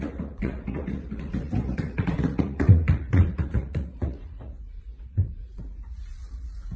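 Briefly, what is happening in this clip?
Booted feet of two huskies stepping on a hard floor.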